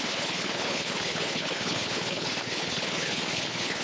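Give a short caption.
Small petrol water pump engine running steadily.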